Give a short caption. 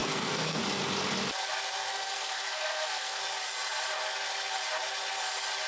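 Wood lathe running while a turning gouge cuts a spinning wooden blank.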